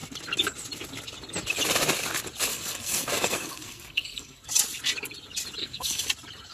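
Shovel scraping up dry chicken manure mixed with rice hull and tipping it into a woven sack: rustling, scraping and pattering of the litter, loudest about one and a half to three and a half seconds in.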